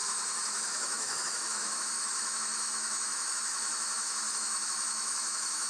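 DeWalt Atomic 20 V brushless drill in low gear (speed 1) boring a 1-1/8-inch speed bit through two pressure-treated 2x4s, running steadily under heavy load with a high motor whine and the bit chewing through the wood. The slower, higher-torque gear lets it cut through without stalling, where speed 2 could not.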